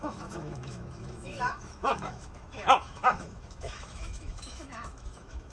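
A husky-type dog vocalising: a drawn-out call falling in pitch, then four short, sharp calls over about two seconds, the loudest about two and a half seconds in.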